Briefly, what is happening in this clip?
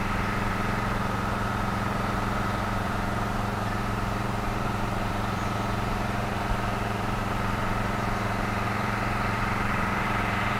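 Steady low mechanical hum made of several held tones, unchanging throughout, with nothing else standing out.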